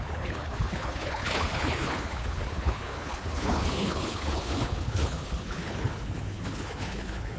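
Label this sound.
wind and waves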